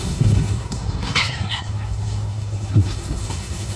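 A fox gives a short, wavering call about one and a half seconds in. Low thumps come around it, the sharpest about three seconds in.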